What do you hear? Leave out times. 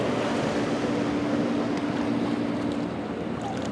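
Bertram sportfishing yachts' inboard engines running at speed, a steady low drone whose pitch changes a couple of times, over the rush of the wake and wind buffeting the microphone.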